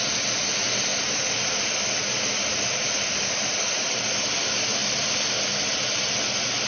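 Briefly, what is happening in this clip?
Lego vacuum engine running at a very low idle, its flywheel turning steadily, under the loud, steady rush and high whine of the vacuum cleaner suction that drives it.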